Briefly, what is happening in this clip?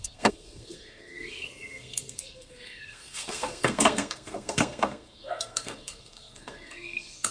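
Irregular metallic clinks and knocks as a stainless air tank is handled and fitted into a motorcycle's tail frame, with an Allen key worked on its mounting. A bird chirps in short bursts in the background.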